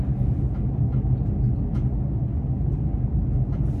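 Steady low background hum, with a few faint ticks.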